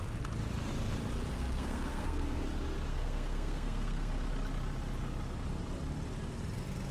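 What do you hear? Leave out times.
Road traffic.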